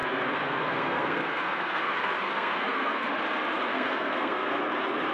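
Jet noise from a formation of Aermacchi MB-339PAN trainers, each with a single Rolls-Royce Viper turbojet, flying overhead: a loud, steady rushing sound that holds even throughout.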